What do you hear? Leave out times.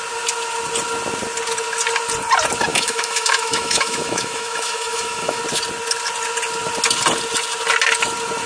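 Plastic parts of a children's rocker-slide toy being handled and fitted together: scattered clicks, knocks and rubbing.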